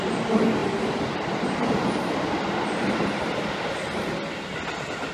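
Seibu 9000 series electric train running through a station without stopping: a steady loud rush of wheels on rails and car bodies going by close at hand, fading as the last cars pass. A brief knock near the end.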